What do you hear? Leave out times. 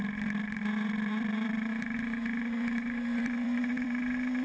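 Suzuki sport motorcycle engine running under load on a climb, heard from on the bike.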